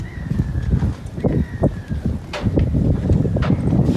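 Footsteps on a marina pontoon: a few sharp knocks about one and a half seconds in and again near the end, over low wind rumble on the microphone, with faint high bird calls in the first half.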